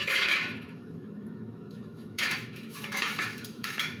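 Green peas tipped into a ceramic bowl of beaten egg and grated carrot, clattering in two bursts about two seconds apart.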